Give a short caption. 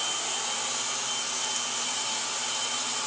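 Steady loud rushing of an electric blower motor, with a thin high whine held on top and a low hum underneath, unchanging throughout.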